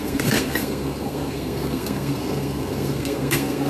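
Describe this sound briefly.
Scissors cutting and scraping along packing tape on a cardboard box, giving several sharp clicks and scrapes.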